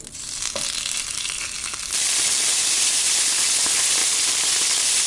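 Thick bone-in tomahawk steak sizzling on a hot griddle. A soft hiss with one tap about a second in jumps suddenly to a loud, steady sizzle about two seconds in, as the meat goes down flat on the hot surface.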